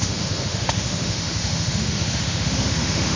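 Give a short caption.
A low, steady engine rumble.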